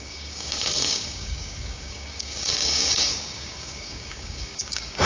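Rebuildable dripping atomizer with a freshly wicked five-wrap 22 AWG Ni80 coil being fired and drawn on: two short draws of crackling, sizzling hiss as the wet cotton and coil vaporise the e-liquid. A few sharp clicks follow, and a short loud whoosh comes near the end.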